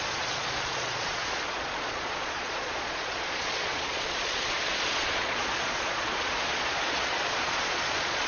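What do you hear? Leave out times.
Small waterfall pouring as a curtain of water over rocks into a pool: a steady splashing rush of falling water.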